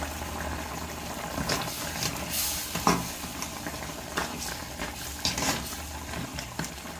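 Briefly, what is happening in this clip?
Chicken curry bubbling and simmering in a clay pot over a wood fire, with scattered sharp pops and crackles.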